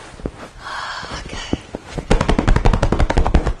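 Hands rubbing and rustling on a blanket, then a loud, rapid run of fast patting, about a dozen taps a second for about a second and a half.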